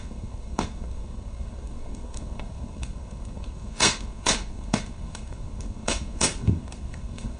My Dining Room, Reading, UK - lighting a fire
The first time a fire has been lit in the dining room for a few years; it was a bit smoky but very nice to see flames in the grate and to feel briefly connected to the old soundscape of this house - the pre-central-heating soundscape. Mixed with 2015 police sirens.